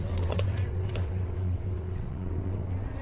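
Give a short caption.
A steady low engine hum.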